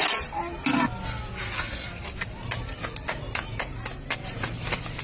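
Roti dough being slapped back and forth between bare palms to flatten it by hand: short, sharp pats, two or three a second, from about two seconds in. Two louder sounds come about half a second and half a second in.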